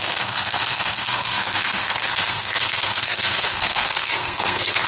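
Plastic mailer bag crinkling and crackling as it is handled and pulled at by hand to tear it open, a continuous run of small crackles.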